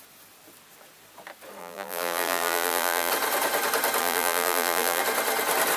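Singer electric sewing machine stitching through thick faux fur fabric. It starts about two seconds in and runs at a steady, fast stitching speed.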